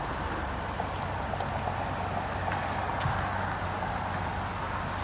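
An insect trilling: a thin, high-pitched buzz repeated in phrases of a second or so with short breaks, over a faint low background rumble.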